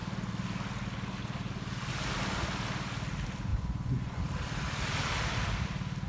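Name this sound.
ocean waves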